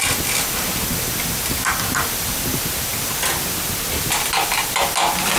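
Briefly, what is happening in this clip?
Wire cutters clicking as they snip the wires of a fluorescent light ballast, with knocks and rattles from the metal ballast and fixture as it is worked loose.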